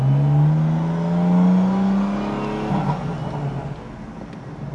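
A BMW M4 CS's turbocharged straight-six, fitted with aftermarket downpipes and a full exhaust, accelerating past: the revs climb steadily through one gear for about three seconds after a shift. Then the note breaks off into a rougher, crackling sound as the car lifts off and drives away.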